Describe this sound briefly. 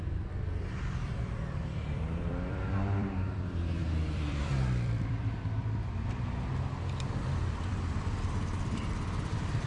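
City road traffic: a steady rumble.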